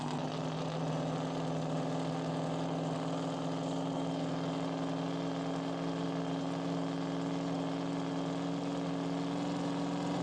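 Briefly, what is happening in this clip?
Offshore racing powerboat's engines running at idle through its deck exhaust stacks, a steady multi-toned drone.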